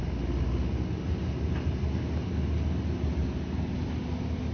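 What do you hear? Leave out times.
International single-axle rear-loader garbage truck's diesel engine idling steadily, with a few sharp knocks of bags and bins being handled at the hopper.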